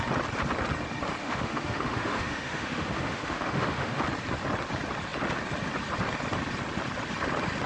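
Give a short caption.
Running noise of a moving EMU local train heard at its open doorway: a steady roar of steel wheels on rails and rushing wind, with an express train running on the next track close alongside. A faint steady whine sits above the roar throughout.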